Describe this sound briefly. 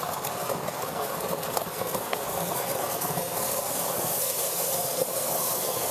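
1998 Ford F-Series water truck's engine idling, a steady, even rumble.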